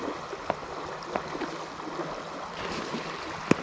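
Creek water running past, a steady rushing hiss, with a few small clicks over it, the sharpest near the end.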